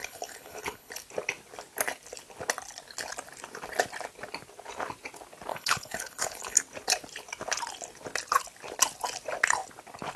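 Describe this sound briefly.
Close-miked chewing of gummy hamburger jellies: a dense, continuous run of wet clicks and smacks from the mouth.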